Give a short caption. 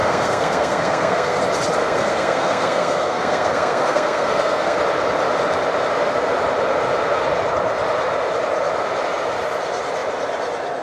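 Single-chimney BR Standard 9F steam locomotive hauling a passenger train past.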